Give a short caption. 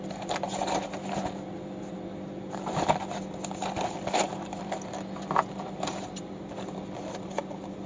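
Hands handling and opening LEGO packaging.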